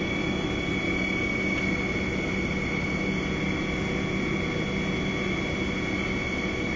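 Haas SL-40 long-bed CNC lathe with its 55 hp Vector dual-drive spindle running its 18-inch chuck steadily at about 750 rpm in high range, a constant high whine over a low hum.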